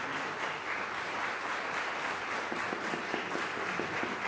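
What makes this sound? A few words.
applause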